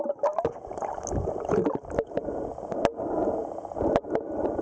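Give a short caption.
Muffled gurgling and rushing of stream water heard through an underwater camera, with frequent clicks and knocks scattered through it.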